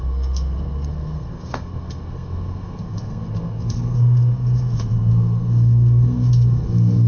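Trading cards and foil pack wrappers handled and shuffled by hand: scattered light clicks and crinkles, with one sharper click about one and a half seconds in. A low hum grows louder in the second half.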